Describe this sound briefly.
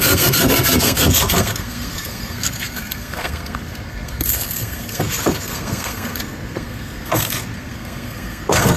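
Corona RazorTOOTH hand pruning saw cutting through a tree branch in several bouts of quick back-and-forth strokes, with short pauses and a few knocks between cuts.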